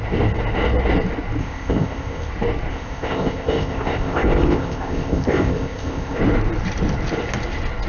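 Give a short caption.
Interior running noise of a JR 683 series 4000-subseries limited express electric train at speed, heard inside the passenger car: a steady low rumble with the repeated clatter of the wheels on the rails.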